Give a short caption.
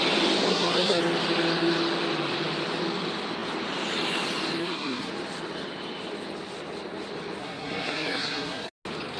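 A motor vehicle's engine running, with road noise.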